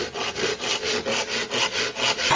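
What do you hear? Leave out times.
Hand saw cutting through a green bamboo pole in fast, even strokes.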